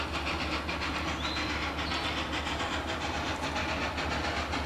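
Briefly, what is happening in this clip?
2-8-0 Consolidation steam locomotive No. 734 approaching, its sound growing steadily louder.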